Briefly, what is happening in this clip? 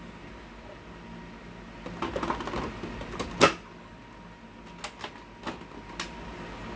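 Plastic toner cartridges sliding into a Samsung colour laser printer's cartridge drawer: scraping and light clatter.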